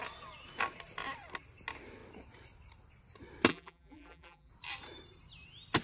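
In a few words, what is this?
chopping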